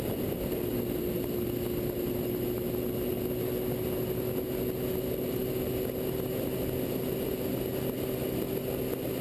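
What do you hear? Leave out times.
Honda CBR900RR Fireblade's inline-four engine running at a steady road speed under heavy wind rush over a helmet-mounted camera.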